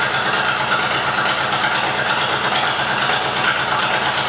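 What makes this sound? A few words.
motorcycle engine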